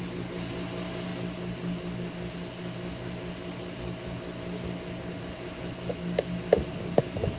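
3D printer running a print: a steady hum of its cooling fans and stepper motors, with a few short sharp clicks and chirps in the last few seconds.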